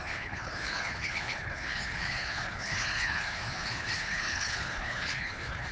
Utena, Lithuania, gulls colony
The local dam was lowered for repair works. New island appeared from the waters and is occupied by water birds. New soundscape in the known place.